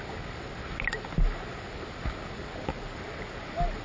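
Muffled underwater sound of a shallow gravel river: a faint steady hiss, broken by a quick cluster of sharp clicks about a second in, another single click later, and two soft low knocks.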